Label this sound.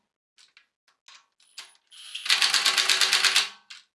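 mechanism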